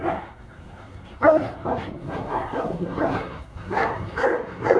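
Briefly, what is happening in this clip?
Rottweiler barking in short barks.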